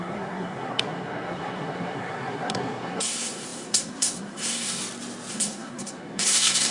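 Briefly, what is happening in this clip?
Frozen raspberries tipped from a plastic zip bag, clinking into a glass bowl with the bag crinkling.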